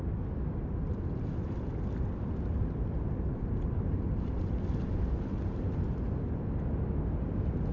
Plymouth St, Brooklyn, NY, USA - Brooklyn Bridge Park
Brooklyn Bridge Park.
Sounds of the river mixed with the traffic from the bridge.
14 February, 14:00